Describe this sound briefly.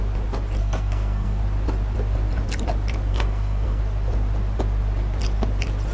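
Close-miked chewing of food in the mouth: scattered small wet clicks and crunches, over a steady low hum.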